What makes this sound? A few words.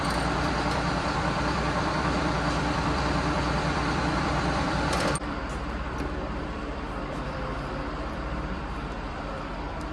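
machine drone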